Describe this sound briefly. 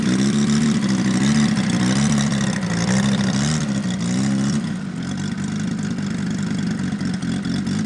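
Engine of a large-scale radio-controlled Yak-11 model aircraft running hard in flight, its propeller note wavering up and down in pitch.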